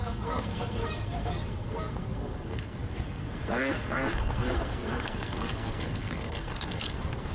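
Waterfowl calling across the water, a short series of calls about three and a half seconds in, over a steady low outdoor background.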